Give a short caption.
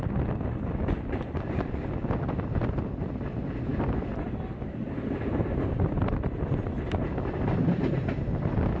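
Wind buffeting the microphone over the steady rumble and irregular clatter of a moving passenger train's wheels on the rails, heard from an open coach door.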